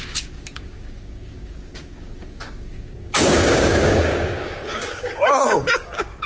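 A single shot from a .500 S&W Magnum revolver: one sudden, very loud bang about three seconds in, ringing on in the echo of an indoor range for over a second as it dies away.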